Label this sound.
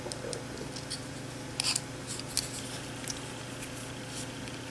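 craft tool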